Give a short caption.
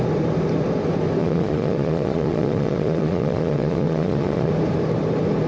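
Steady cabin noise of a jet airliner in flight, heard from a window seat: a constant rush of engine and airflow with an even low hum underneath, unchanging throughout.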